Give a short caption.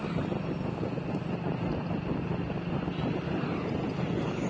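Motorcycle engine running steadily while riding at an even pace, with wind rushing over the microphone.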